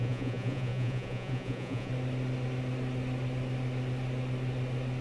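Steady low electrical hum over a faint even hiss: background room tone with nothing else standing out.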